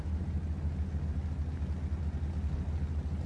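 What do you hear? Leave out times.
Car engine idling with a steady low hum, heard from inside a stopped car's cabin.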